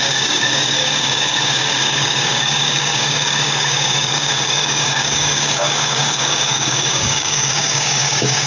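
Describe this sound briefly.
Philips Jet Clean system running a cleaning cycle with the SensoTouch 3D shaver docked in it.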